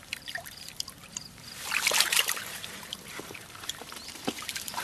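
Hands groping and splashing in a shallow muddy puddle: water sloshing and trickling, with a louder splashy stretch about two seconds in.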